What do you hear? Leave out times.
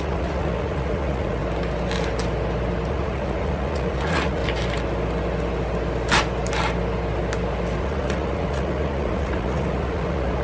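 Light handling noises of a tablet and a small prying or cutting tool on a tabletop: scattered soft clicks and taps.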